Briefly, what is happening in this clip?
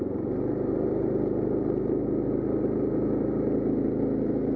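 Coleman CT200U mini bike's small single-cylinder four-stroke engine running steadily under way through its CVT.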